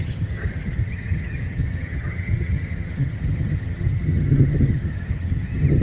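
Wind buffeting the microphone, an uneven low rumble with gusty bumps, while a faint thin high tone holds steady in the background.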